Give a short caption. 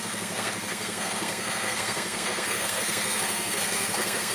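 Vertical band saw cutting rough timber slabs over a steady engine running underneath.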